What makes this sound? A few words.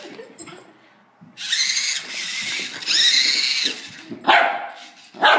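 dog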